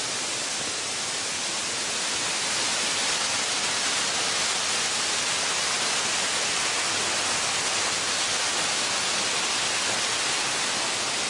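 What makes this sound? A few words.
waterfall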